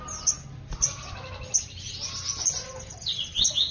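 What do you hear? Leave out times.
Sunbird (sogon, sogok ontong) singing: quick bursts of high, sharp chirps and twitters.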